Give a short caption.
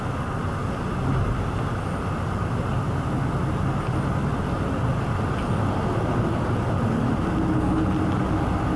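Steady low rumble of distant city traffic.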